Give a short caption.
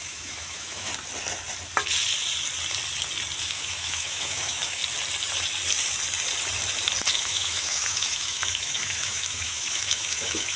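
Sliced onions frying in hot oil in a pan: a steady sizzle with the scrape and knock of stirring.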